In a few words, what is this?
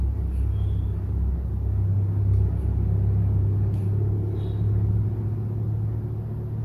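rumble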